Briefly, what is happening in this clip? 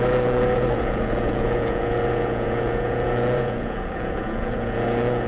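Rally car's engine heard from inside the cabin at speed on a snowy stage, revving up and down again and again as the driver shifts and lifts through the corners.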